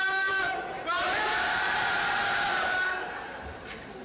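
A group of teenage baseball players shouting a team cheer together in a huddle: a short call, then a longer held shout of about two seconds.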